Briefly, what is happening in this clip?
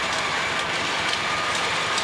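Union Pacific diesel locomotives moving slowly past at close range.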